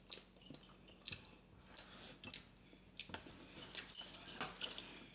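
A child eating with stainless-steel chopsticks and a spoon: irregular light clicks and clinks of metal on ceramic bowls, mixed with chewing and mouth sounds.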